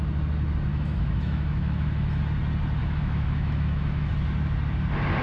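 Cummins ISX diesel of a 2008 Kenworth W900L running at low speed with a steady low drone as the truck creeps across a lot. About five seconds in, a steady hiss suddenly joins it.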